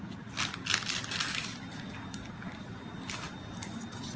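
Brief crinkly rustling twice, about half a second in and again near the end, over a steady low hum.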